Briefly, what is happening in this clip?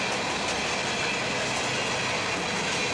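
Empty coal hopper cars rolling past, a steady rumble and clatter of steel wheels on the rails with a faint steady squeal.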